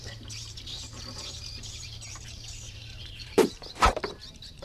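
Steady low hum of the boat's engine under high, continuous chirping of birds. The hum stops about three and a half seconds in, and two sharp knocks follow about half a second apart.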